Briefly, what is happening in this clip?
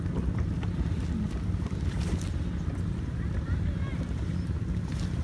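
Two Komodo dragons tearing at a goat carcass in dry brush: scattered sharp crackles and snaps over a steady low rumble.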